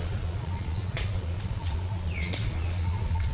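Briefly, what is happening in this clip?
Outdoor ambience: a steady high-pitched insect drone.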